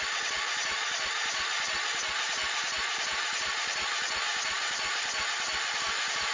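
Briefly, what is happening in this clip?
Electric starter cranking the 1998 Honda TRX300EX's single-cylinder four-stroke engine during a compression test.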